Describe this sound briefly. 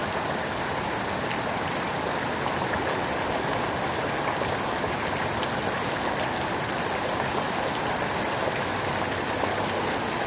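Heavy rain falling steadily on trees, plants and the ground, a constant hiss with no letup.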